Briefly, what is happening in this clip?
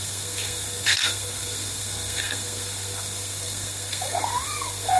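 Plastic bottle cap clicking and clattering on the floor in a handful of sharp separate taps as a Himalayan kitten bats it about.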